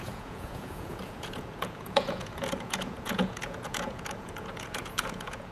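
Irregular small clicks of a hand tool tightening a Yakima roof-rack tower's clamp down onto its aluminium crossbar, the sharpest click about one and a half seconds in.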